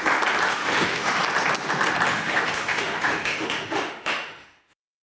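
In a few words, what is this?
applause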